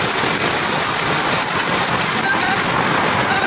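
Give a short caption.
Loud, steady rushing road and wind noise of a car travelling at highway speed, heard from inside the cabin, with a fine crackle through it.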